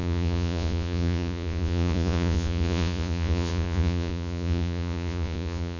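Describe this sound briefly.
Intercity coach on the move: a steady low rumble of engine and road noise, with a few knocks here and there.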